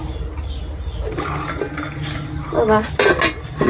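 Aluminium lid set down onto an aluminium cooking pot: a metal-on-metal clatter of a few ringing clinks about three seconds in, with another clink just before the end.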